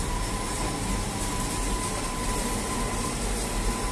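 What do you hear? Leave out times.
Bakery oven and dough machinery running steadily: a constant low rumble and hum with a thin high whine, and a few sharp metallic clicks.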